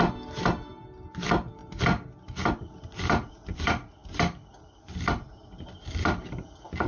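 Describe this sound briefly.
Chef's knife slicing an onion on a wooden cutting board.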